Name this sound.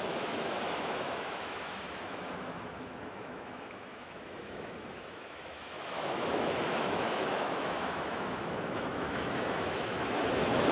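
ocean waves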